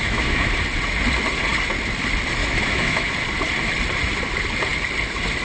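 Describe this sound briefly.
Steady wash of water along the hulls of a small sailing trimaran under way in light air, with a low rumble of wind on the microphone.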